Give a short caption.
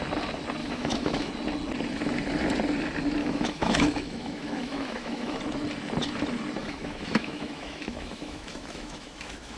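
Mountain bike being ridden along a dirt forest trail.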